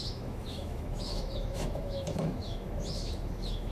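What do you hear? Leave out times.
Hand rivet nut tool being worked while setting a threaded rivet nut.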